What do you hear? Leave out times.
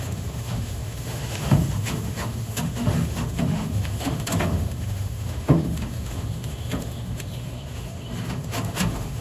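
Meat sizzling in a wood-fired smoker: a steady hiss with a few sharp crackles and clicks scattered through it.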